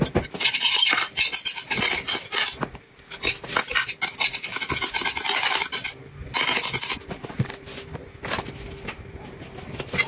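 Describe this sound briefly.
A knife scraping and rubbing across the bottom of a glass baking dish as butter is spread over it, in quick repeated strokes.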